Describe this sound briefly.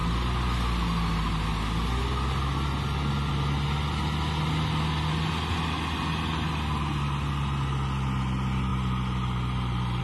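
Kubota tractor's diesel engine running under load as it pulls a rotavator through wet paddy mud, its pitch wavering up and down.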